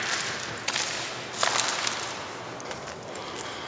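Footsteps on a gravel road strewn with dry leaves, with a few sharper steps about one and a half seconds in and a hiss that slowly fades.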